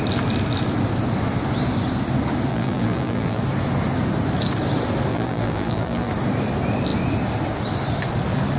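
Outdoor ambience of insects and birds: a steady high-pitched insect drone throughout, a quick pulsing insect trill that stops about half a second in, a few short bird calls and chirps, all over a steady low rumble.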